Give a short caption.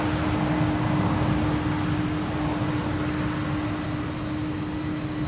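Jet airliner engines running with a steady hum.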